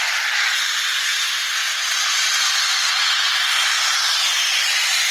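Road traffic going by: a steady hiss of car tyres on the road that swells in the second half and eases off near the end.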